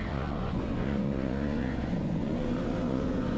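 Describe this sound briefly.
Off-road dirt bike engine heard from the bike itself, revving up and down over and over as the rider accelerates, shifts and backs off along a rough trail.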